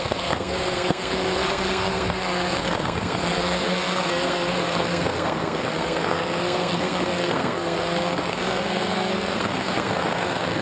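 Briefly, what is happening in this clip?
DJI Phantom quadcopter's electric motors and propellers whirring in flight, heard up close from the camera mounted on the drone itself. The pitch of the hum drifts up and down as the throttle changes.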